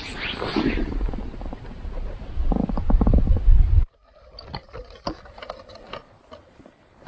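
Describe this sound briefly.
Low rumbling wind and handling noise on a body-worn camera microphone, with a few brief higher rustles.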